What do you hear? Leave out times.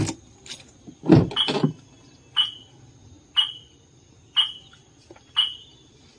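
Mahindra Scorpio S10's anti-theft alarm set off by opening the remote-locked door with a key. First come a few clunks from the door lock and latch.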